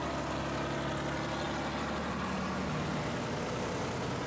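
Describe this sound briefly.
Diesel engine of an 8x8 Tatra off-road trial truck working under load while crawling through a trench, its revs rising and falling.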